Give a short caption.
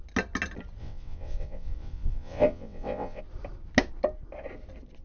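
A hammer striking a screwdriver held on the lid of a metal paint can, punching a pour hole through the tin. Sharp, irregular strikes with short metallic ringing and small clinks between them.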